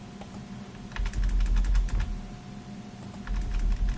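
Computer keyboard typing: a quick run of keystrokes a little after a second in, and another short run near the end.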